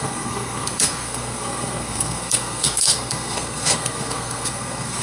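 Light clicks and taps from handling the plastic and the display cable connector of a laptop screen panel being fitted: one about half a second in, a quick cluster of three or four near the middle, and one more shortly after.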